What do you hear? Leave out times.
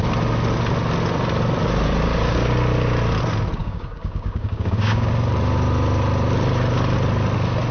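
ATV engine running under load while pushing snow with a front-mounted plow blade, its note rising and falling with the throttle.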